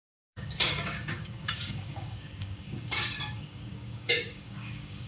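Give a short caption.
A steel spoon clinking against a stainless steel bowl and pot as spoonfuls of water are added to flour for dough.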